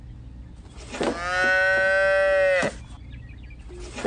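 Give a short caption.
Cows mooing.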